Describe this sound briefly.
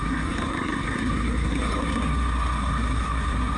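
Dirt bike engine running steadily under way on a gravel track, its note shifting a little up and down with the throttle.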